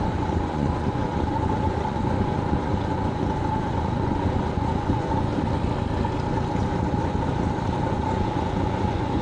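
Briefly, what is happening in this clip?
Honda 30 hp four-stroke outboard motor running steadily at low trolling speed, with a constant whine over its low running noise.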